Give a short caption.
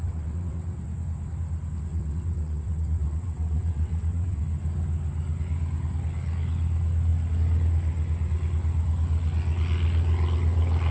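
Single-engine piston Cessna taking off and climbing out.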